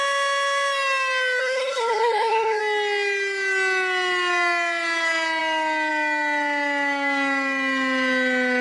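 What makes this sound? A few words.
siren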